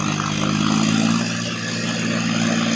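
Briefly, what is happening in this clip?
John Deere 5050D tractor's three-cylinder diesel engine running steadily under load while pulling a rotavator through flooded mud.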